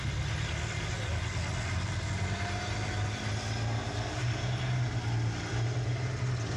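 Heavy diesel engines of tracked armoured vehicles running, a steady low drone with a fainter whine above it.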